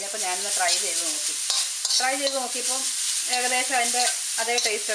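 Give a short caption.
A metal spoon stirring and scraping chopped beetroot frying in a wide metal pan, in repeated strokes, many with a pitched scraping squeal, over a steady sizzle.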